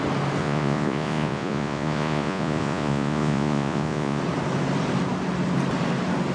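Steady rush of wind and choppy river water, with a low steady engine hum underneath.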